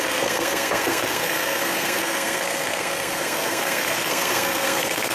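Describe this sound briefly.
Moulinex Easy electric stand mixer running steadily, its motor whirring as the beaters turn in the bowl.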